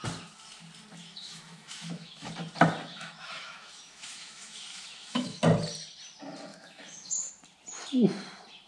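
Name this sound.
aluminium foil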